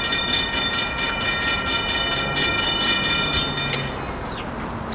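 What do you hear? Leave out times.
Railroad grade-crossing warning bell ringing in rapid, even strokes.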